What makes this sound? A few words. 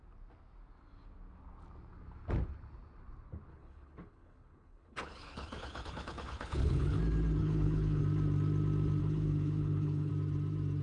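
car engine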